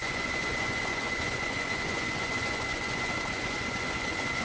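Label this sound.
artillery gun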